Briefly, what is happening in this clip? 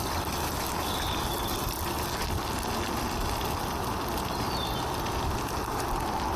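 Portable gas camping stove burner running steadily with a constant hiss, with a few faint clicks from a utensil in the pan.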